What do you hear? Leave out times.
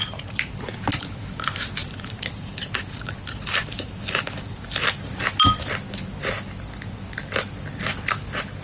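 Close-up crunchy chewing of lettuce salad, many small crisp bites, with a metal fork now and then clinking against the bowl with a short ring.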